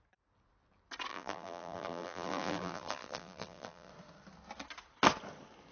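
Skateboard grinding along a ledge, a scraping rasp with many small clicks and clacks, starting suddenly just over half a second in. A single loud clack as the board lands comes about four and a half seconds in, followed by a short stretch of wheels rolling before the sound cuts off.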